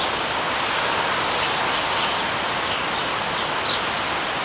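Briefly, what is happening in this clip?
Steady background hiss with faint, brief high chirps scattered through it.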